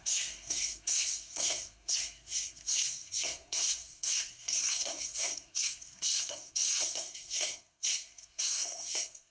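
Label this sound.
spatula stirring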